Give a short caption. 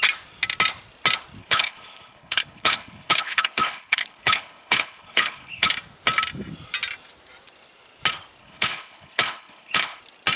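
Hand hammer striking hot rebar on a small improvised anvil during forging.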